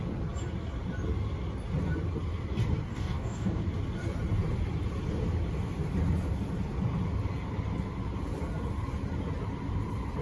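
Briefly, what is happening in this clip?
Steady rumble inside a Kawasaki & CRRC Sifang C151C metro car running along the line between stations.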